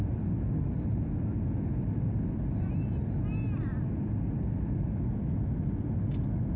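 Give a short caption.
Steady, even cabin noise of a Boeing 737-900ER airliner descending on approach: the CFM56 turbofan engines and airflow heard from a window seat beside the wing, heaviest in the low end.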